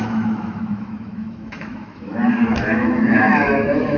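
A low, drawn-out, moo-like tone fades out early, then returns and holds for over a second around the middle. Three sharp echoing knocks of a basketball bouncing on the hardwood gym floor fall about a second apart.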